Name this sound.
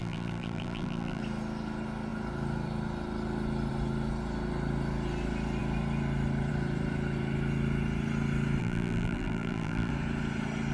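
lawn tractor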